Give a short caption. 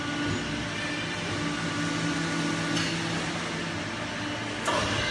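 CNC pipe bending machine running through a bend of a metal pipe.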